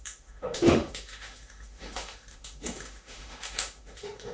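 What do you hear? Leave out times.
Blue Quaker parrots crunching and nibbling corn flakes with their beaks: a run of irregular small crackles and clicks.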